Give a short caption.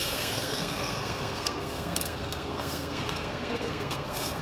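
Rustling and rubbing of laminate film and its paper backing being handled on a roll laminator, with scattered light ticks over a steady low hum.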